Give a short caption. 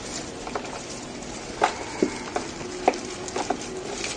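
Potting soil and plastic pots being handled over a plastic tub: scattered light knocks and pattering of soil.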